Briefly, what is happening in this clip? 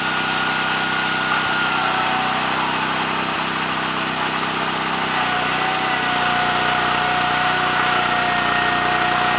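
Small Honda stationary engine running steadily, driving a motorcycle front wheel at speed while its brake shoes, coated in fine grinding paste, rub the high spot of an out-of-round brake drum to lap it true. Under the engine there is a high whine that sags slightly in pitch a few times.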